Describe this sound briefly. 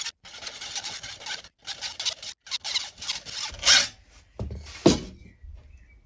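Hacksaw cutting through phosphor bronze bearing extrusion held in a bench vice.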